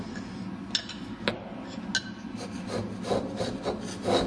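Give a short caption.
Steel chisel scraping and chipping slate as an Ogatsu inkstone's well is carved out, in short rasping strokes.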